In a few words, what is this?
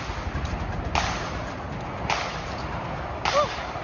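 gunshot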